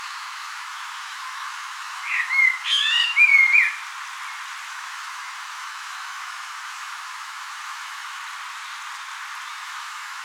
Walking Holme Foundry
In the river at the side of the foundry.